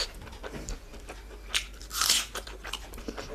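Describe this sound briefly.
Close-up eating sounds: a person chewing and crunching mouthfuls of rice, dal and curry eaten by hand, with irregular sharp crunches and clicks and a few louder bites, as fingers mix rice and dal on the plate.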